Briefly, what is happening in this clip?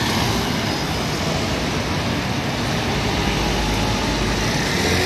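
City street traffic: cars and motor scooters passing.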